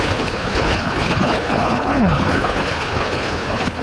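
Steady rushing noise of rough, choppy river water, with one short voice call about one and a half seconds in.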